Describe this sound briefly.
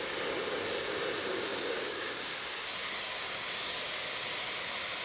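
QCC 4900 Series iron-powder oxy-fuel cutting torch burning through hard steel: the cutting jet makes a loud, steady hiss. Its character shifts a few times.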